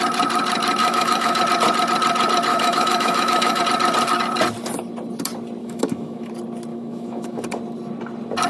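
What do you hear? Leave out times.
Industrial sewing machine stitching fabric.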